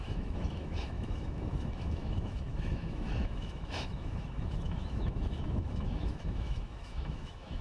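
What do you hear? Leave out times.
Wind rushing over the microphone of a GoPro Hero 3 on a moving bicycle, a steady low rumble, with a few brief higher clicks now and then.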